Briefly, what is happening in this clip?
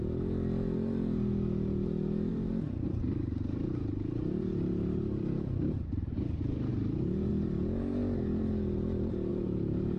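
Crossfire 250 trail motorcycle engine running loudly, its pitch rising and falling again and again as the throttle is opened and closed over a rough, slippery track.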